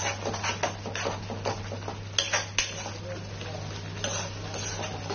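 Metal spoon stirring and scraping a thick tomato-and-potato masala around a metal kadhai in quick, irregular strokes, with a steady low hum underneath.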